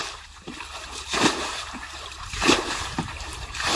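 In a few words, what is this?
water splashing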